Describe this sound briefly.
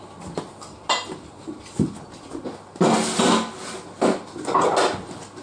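Kitchen clatter.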